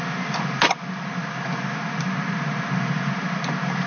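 Steady low background hum from the recording, with a single sharp mouse click about a second in.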